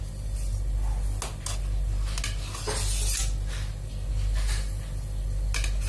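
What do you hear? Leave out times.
Serrated knife sawing through sponge cake in short, irregular strokes, its blade now and then scraping against the metal ring pan and tray, over a steady low hum.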